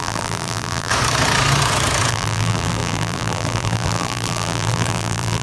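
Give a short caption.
N-gauge model trains running on plastic track: a faint, steady low hum of the motors and wheels.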